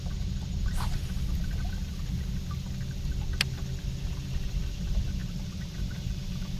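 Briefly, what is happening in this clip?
Outdoor ambience on a small boat on a river: a steady low rumble of water and wind noise with a faint steady hum underneath, broken by a few sharp clicks from handling the fishing rod and reel.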